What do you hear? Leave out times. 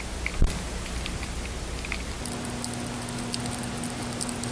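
Underwater ambient sound picked up by an underwater camera sinking through seawater.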